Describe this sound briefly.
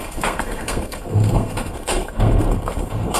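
Cardboard being fanned hard over a small charcoal grill to force stubborn coals to catch.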